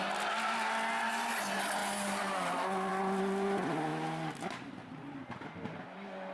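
Rally car engines at full throttle on a stage, the pitch climbing and dropping in steps through quick gear changes. About halfway through the sound cuts to a quieter second car.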